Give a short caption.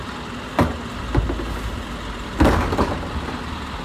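Garbage truck running steadily.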